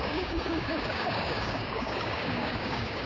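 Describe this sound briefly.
Steady rushing water noise.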